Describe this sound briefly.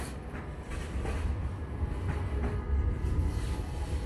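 Two low-floor trams passing close by one after the other: a steady heavy rumble of wheels on rail, with sharp clacks over the track and a faint high wheel squeal.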